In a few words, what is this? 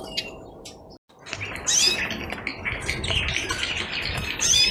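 songbird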